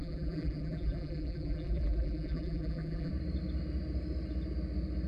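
Diesel locomotive rumbling steadily as it comes through a long tunnel, a low drone with no change in level. Crickets chirp in a thin high band over it.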